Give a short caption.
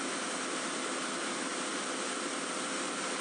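Diesel engine of a HOWO-chassis XCMG aerial lift fire truck running steadily with an unchanging hum, powering the boom hydraulics as the basket is lowered.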